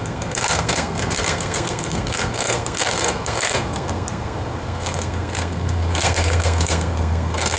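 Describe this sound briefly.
Square-1 puzzle being speed-solved: rapid runs of plastic clicks and clacks from layer twists and slice turns, broken by short pauses between move sequences.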